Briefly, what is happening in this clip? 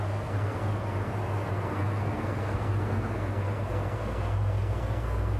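Electric pedestal fan running, its airflow rushing over the microphone as a loud, steady noise with a low hum underneath.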